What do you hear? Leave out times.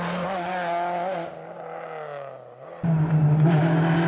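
Rally car engine held at high revs, its pitch wavering as the driver works the throttle, with possible tyre squeal.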